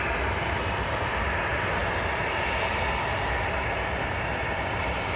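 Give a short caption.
Jet engines of a Boeing 737 airliner running at takeoff power as it begins its takeoff roll: a steady whine over a deep rumble.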